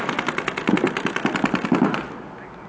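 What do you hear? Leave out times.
Paintball markers firing in rapid strings of shots.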